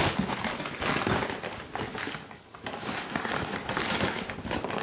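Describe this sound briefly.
Brown kraft packing paper being pulled off and crumpled by hand: loud, crackling rustles in quick successive bursts.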